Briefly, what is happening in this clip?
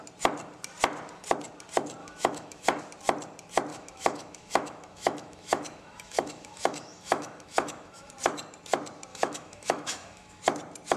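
Steel cleaver slicing cucumber on a wooden chopping board.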